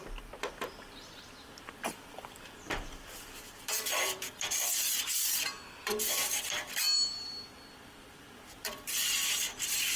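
Metal spatula scraping across the steel top of a heating propane flat-top griddle, spreading oil in three bouts of scraping strokes, with a few clinks of the blade on the steel before them.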